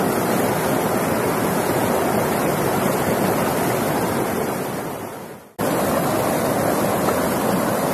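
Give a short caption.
Steady rush of fast river rapids over rocks.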